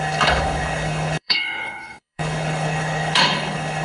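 A steady low electrical hum, broken about one and a half seconds in by a brief silence that holds a single bell-like ding fading out, after which the hum returns.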